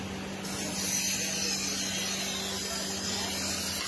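Workshop machinery with an electric motor running steadily: a constant low hum under a steady rushing noise.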